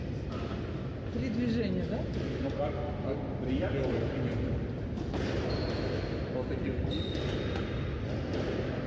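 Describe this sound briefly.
Indistinct voices echoing in a large sports hall, with scattered thuds and a few brief high squeaks.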